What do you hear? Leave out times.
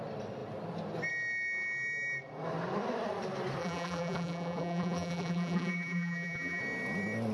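Ford Focus WRC rally car's turbocharged four-cylinder engine revving hard, its note climbing and dropping again and again through gear changes and lifts as it comes through the stage.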